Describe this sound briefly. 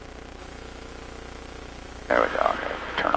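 Van's RV light aircraft's engine droning steadily at low power around the landing.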